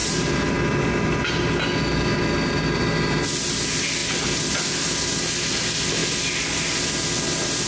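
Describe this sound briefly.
CNC sheet-metal folder running, its drive motors giving a steady hum with a hiss that swells and fades as the clamping beam moves.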